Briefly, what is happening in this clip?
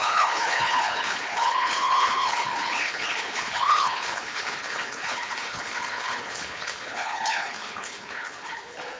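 Concert audience applauding, with cheering voices and whoops over the clapping.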